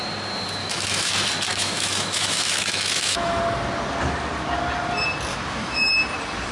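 Shop hum, then a couple of seconds of loud crackling rustle that stops abruptly. After that comes the steady rumble of city road traffic, with cars passing.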